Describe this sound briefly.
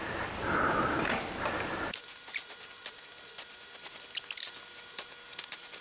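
Rear wheel of a dirt bike being fitted back into the swingarm by hand.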